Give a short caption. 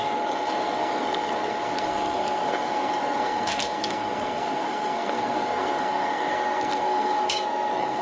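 A continuous rapid rattling buzz with a steady high tone running through it, swelling gradually louder, with a few faint clicks scattered over it.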